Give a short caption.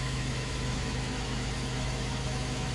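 Sawmill band saw running and cutting lengthwise through a large teak log, a loud, steady mechanical noise of the blade in the wood and its motor.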